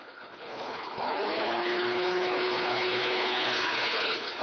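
Small engine of a handheld lawn-care tool revving up from idle about a second in and held at high throttle, dropping off briefly near the end and then revving back up.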